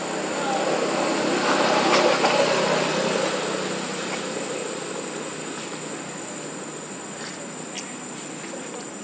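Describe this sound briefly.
Steady high-pitched insect drone.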